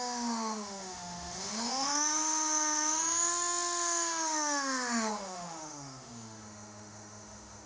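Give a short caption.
Small 220 V mixer universal motor, converted to a DC motor with a permanent magnet, running with a whine whose pitch rises and falls several times as its speed changes.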